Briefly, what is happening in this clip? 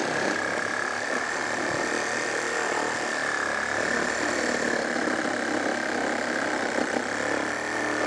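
JLD cordless reciprocating saw running continuously with its toothed wood blade cutting through a thick block of wood. It makes a steady, high motor whine that wavers slightly in pitch as the blade loads, over the rasp of the cut.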